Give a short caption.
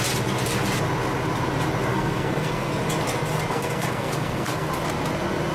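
Steady low hum of kitchen machinery with scattered clinks, clicks and knocks of utensils and dishes being handled.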